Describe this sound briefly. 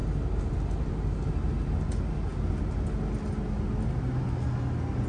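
Engine and road noise of a moving bus heard from inside the passenger cabin.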